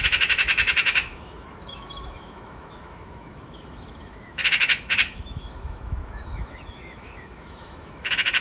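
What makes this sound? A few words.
magpie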